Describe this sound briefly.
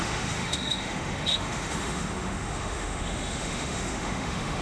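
Road traffic passing.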